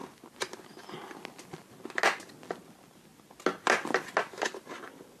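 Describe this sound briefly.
Hard plastic clicking and rubbing as fingers work the visor release and pivot mechanism of an OMP Circuit kart helmet to unlatch the clear visor. There are scattered light clicks.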